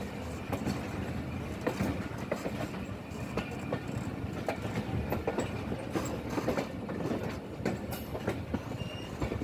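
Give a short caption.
Pakistan Railways passenger train running, heard from an open coach doorway: a steady rumble with wheels clattering over rail joints and points in a dense run of sharp clicks.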